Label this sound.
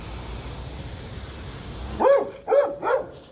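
dog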